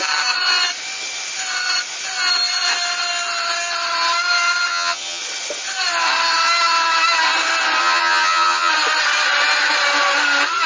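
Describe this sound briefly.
Chicago Electric 4-inch angle grinder cutting into metal. Its whine rises and falls as the disc bites.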